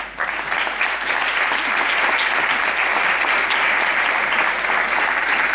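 Audience applauding steadily, a dense patter of many hands clapping that swells in just after the start and fades near the end.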